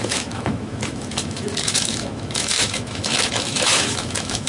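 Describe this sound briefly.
Plastic wrapping on trading-card blaster boxes and card packs being handled and torn open by hand.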